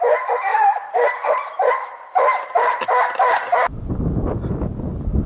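Hunting dogs barking and baying in a quick run of cries, which cut off suddenly about three seconds in. After that, wind buffets the microphone.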